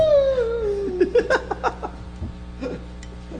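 A person's voice drawing out a high, meow-like 'ooh' that jumps up in pitch and slowly slides down over about a second, followed by a few short clicks; faint overall, with near quiet in the second half.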